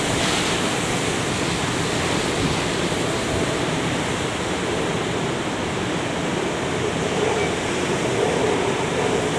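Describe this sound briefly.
Hurricane-force wind and driving rain, a steady dense rush of noise with gusts buffeting the microphone.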